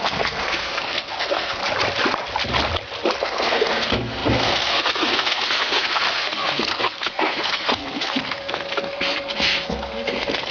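Water splashing and sloshing, with many small irregular knocks and a steady thin tone underneath.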